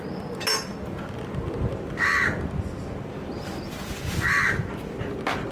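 A crow cawing three times, about two seconds apart, with two sharp clicks, the louder one about half a second in.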